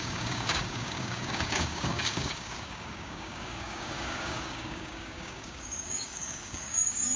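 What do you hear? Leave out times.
Mack side-loader garbage truck running at the curb, with air-brake hisses and several sharp metal clanks from the truck's body.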